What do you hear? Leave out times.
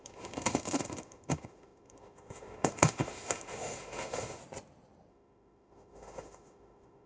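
Fixed-blade KA-BAR knife slitting brown packing tape on a cardboard box: the tape crinkles and tears, and the blade scrapes and taps on the cardboard in scattered bursts.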